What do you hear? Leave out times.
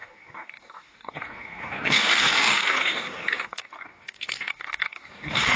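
Scuba diver breathing underwater through a regulator.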